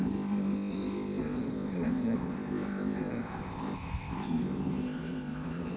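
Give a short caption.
A motor vehicle's engine running loud, its pitch rising and falling as it is revved.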